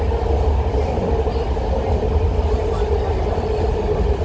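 Inside a 1972 Rohr A car of the BART legacy fleet running at speed between stations: a steady, loud low rumble from the wheels and running gear, with a steady mid-pitched hum on top.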